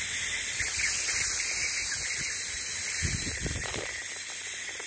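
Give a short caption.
Laser marking machine engraving a stainless steel plate: a steady high hiss with a faint squeal, swelling and easing a little as the beam works.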